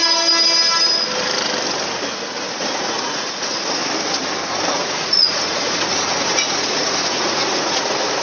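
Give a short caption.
Busy street traffic noise with vehicle horns honking several times.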